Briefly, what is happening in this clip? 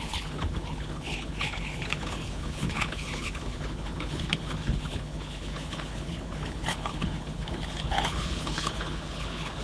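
Galvanized steel wire being bent by hand around a taped cone mould.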